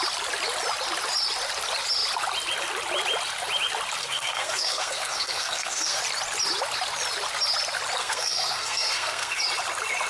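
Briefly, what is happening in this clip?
Water trickling and splashing steadily over rocks in a small landscaped stream, with short high chirps scattered throughout.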